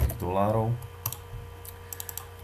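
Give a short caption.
Computer keyboard being typed on.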